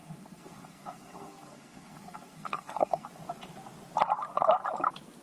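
Muffled underwater sound heard by a submerged camera: scattered faint clicks and gurgling water, with a louder rush of water noise for about a second starting four seconds in.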